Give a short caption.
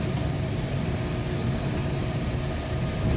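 Steady low drone inside the cabin of a parked Airbus A330-200: the airliner's air-conditioning and ventilation running.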